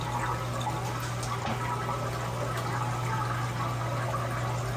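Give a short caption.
Toto toilet tank refilling through its fill valve after the supply valve is reopened, a steady rush of water.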